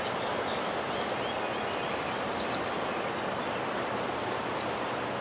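Swollen river in spring flood, rushing steadily. A few quick, high bird chirps come between about a half and two and a half seconds in, and the sound fades out at the very end.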